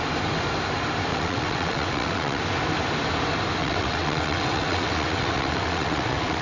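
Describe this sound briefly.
Steady drone of a river push boat's diesel engine pushing a loaded barge, with its churning wake.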